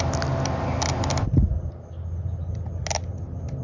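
Plastic rotary dial of a mechanical 24-hour plug-in timer being turned by hand to set the time, giving scattered sharp clicks. A steady background hiss cuts off about one and a half seconds in.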